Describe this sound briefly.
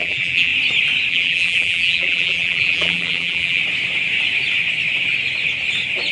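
A dense, steady chorus of peeping from thousands of young broiler chicks crowded on a shed floor, high-pitched and unbroken, with a low hum underneath.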